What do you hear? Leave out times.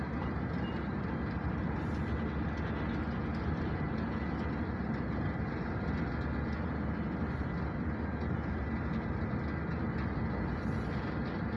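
Steady low rumble of the ro-ro ferry MV Botnia Seaways' engines and propulsion machinery as the ship manoeuvres close by, with a faint thin whine held on top.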